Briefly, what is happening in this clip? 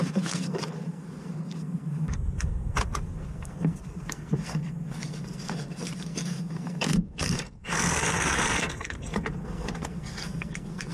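Metal tools and bolts clinking, knocking and scraping as gearbox mounting bolts are worked out and parts handled.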